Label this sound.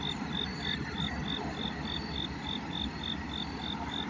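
insects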